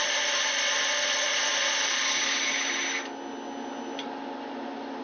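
PM-727M mill's spindle motor and poly-V belt drive running at about 3,000 RPM with a steady whine, then switched off and winding down, falling quiet about three seconds in and stopping about a second later. A faint steady hum remains.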